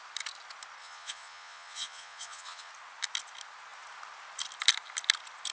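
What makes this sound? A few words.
eating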